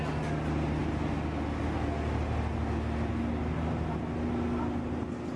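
A large passenger boat's engine running steadily under way, heard from inside its cabin: a steady low drone with a hiss above it.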